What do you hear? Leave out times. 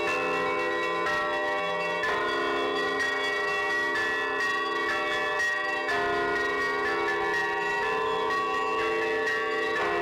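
Russian Orthodox church bells ringing a loud, continuous festive peal, the Easter trezvon: many bells of different pitches struck over and over, their tones overlapping and ringing on.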